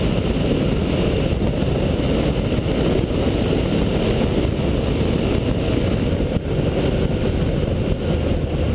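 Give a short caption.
Motorcycle ridden at steady road speed, heard from an on-board camera: a dense, even low rumble of engine and wind rush that keeps on without a break.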